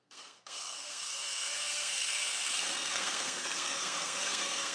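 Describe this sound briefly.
Hammer blows on a steel center punch marking the kickstand's rivet heads.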